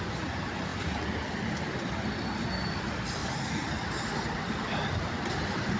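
Steady city road traffic noise, buses and cars passing.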